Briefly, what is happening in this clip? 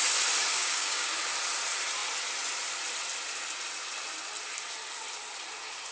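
Hot sugar caramel in an aluminium pot hissing and sputtering as a cup of hot water is poured into it, the water flashing to steam on the molten sugar. The hiss starts loud and slowly dies away.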